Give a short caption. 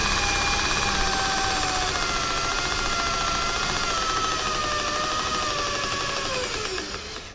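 Buildskill corded hammer drill running and drilling into a painted masonry wall.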